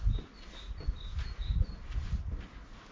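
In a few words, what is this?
footsteps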